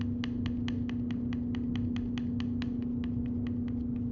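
Steel palette knife working oil paint against paper on a hard table, making quick regular ticks about five a second that stop shortly before the end. A steady low hum runs underneath.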